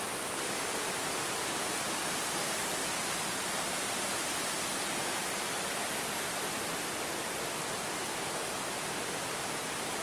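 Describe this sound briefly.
Steady, unbroken rush of flowing water.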